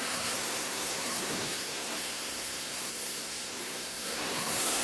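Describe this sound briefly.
Oxy-fuel gas torch burning with a steady hiss as it heats steel bar.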